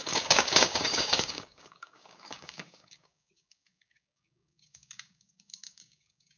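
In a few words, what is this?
plastic crinkling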